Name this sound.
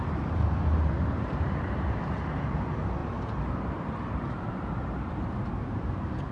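ambient noise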